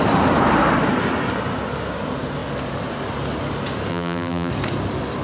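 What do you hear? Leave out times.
Cars passing on the road close by.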